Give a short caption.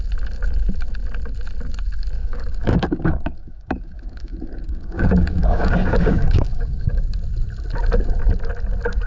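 Underwater sound picked up through an action camera's housing: water rushing and gurgling.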